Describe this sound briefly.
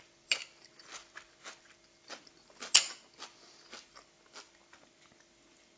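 Close-up eating sounds: chewing chicken and salad.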